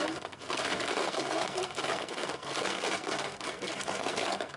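Plastic Crayola markers clattering and rattling against each other in a clear plastic tub as hands rummage through them, a dense stream of small clicks.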